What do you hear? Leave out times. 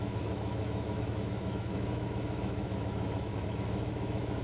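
1969 small-block Chevy 350 V8 with an Edelbrock four-barrel carburetor idling steadily while its idle is being set.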